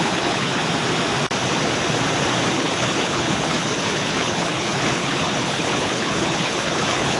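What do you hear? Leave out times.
Steady rush of a mountain torrent cascading through a narrow rock gorge.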